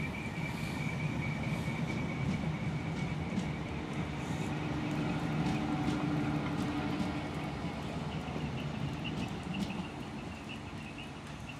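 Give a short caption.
Mark 3 passenger coaches rolling past on the rails with a high, steady wheel squeal.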